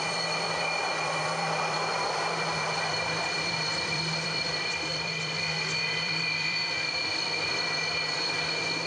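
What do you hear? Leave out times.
Sukhoi Su-27's twin AL-31F turbofan engines running at taxi power.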